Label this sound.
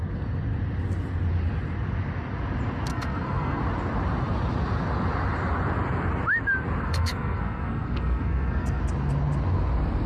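traffic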